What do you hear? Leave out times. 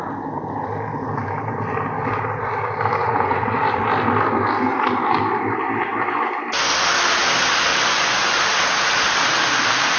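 HO-scale model trains running. A red-and-cream electric railcar's motor hums and its wheels run on the track as it pulls away from the platform after its timed automatic stop.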